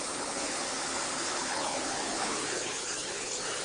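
Gas heating torch burning with a steady hiss while it heats an aluminium Shovelhead cylinder head for valve-seat installation.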